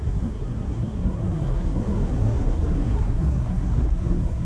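Kawasaki ZX-9R inline-four sportbike running at road speed, its engine and exhaust heard steadily under wind noise on the microphone.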